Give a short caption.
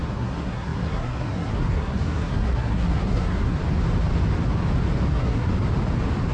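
Ocean surf breaking and white foam washing up a sandy beach: a continuous rush of water with a strong low rumble.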